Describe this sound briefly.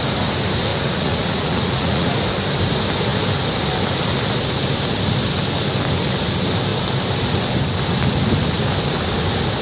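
Floodwater rushing through a swollen river and over waterfalls, a steady noisy rush of water.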